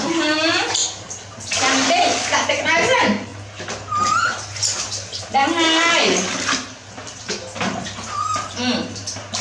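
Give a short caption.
Mostly a person's voice talking steadily in a small tiled room, with a steady low hum underneath.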